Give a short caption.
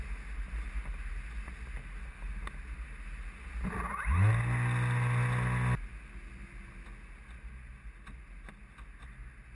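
Radio-controlled model plane's motor and propeller, heard from on board.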